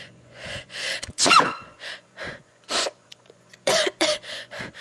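A woman sniffling and sobbing close to the microphone: a string of short, sharp breathy gasps and sniffs, with a loud wailing sob about one and a half seconds in.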